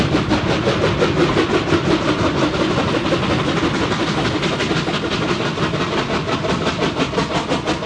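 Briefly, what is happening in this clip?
Heavy B&O S-1 2-10-2 steam helper locomotives working hard upgrade, their exhaust chuffing in a fast, even beat over the rumble of the train.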